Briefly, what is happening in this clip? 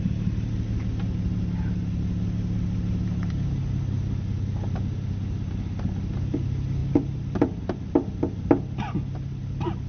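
Car engine idling steadily.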